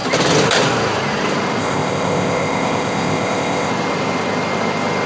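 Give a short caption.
Two warm Honda EU2000i four-stroke inverter generators being recoil pull-started one after the other without choke.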